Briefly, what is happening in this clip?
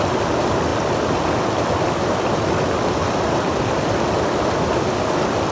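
Creek water falling over rocks in a small cascade and rushing through a rocky channel: a steady, even rush of running water.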